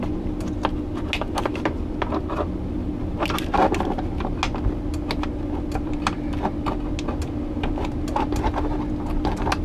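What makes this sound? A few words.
power plug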